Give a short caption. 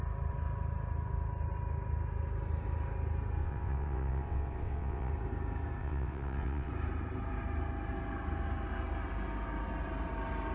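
US Coast Guard helicopter flying low overhead.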